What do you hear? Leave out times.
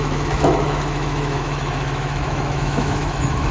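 Side-loader garbage truck's diesel engine running, speeding up while the automated arm lifts and empties a wheelie bin, with a few sharp knocks. The engine swells again later as the truck moves on and stops.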